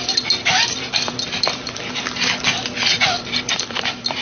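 Small dog whimpering, giving a few short rising whines amid many sharp clicks and rustles.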